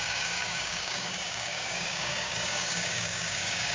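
Corded DeWalt drill running at speed, spinning a homemade brush wheel of string bristles set in epoxy against a torch-charred wooden carving, the bristles scrubbing off the black soot. A steady motor whine sits over a dense rushing noise.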